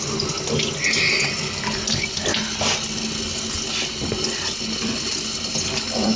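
Kitchen faucet running, its water splashing over a wet puppy's coat into a stainless-steel sink, with a few light knocks about the middle.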